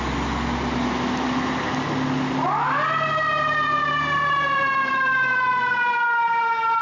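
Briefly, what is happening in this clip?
Fire engine pulling away with its diesel engine under throttle.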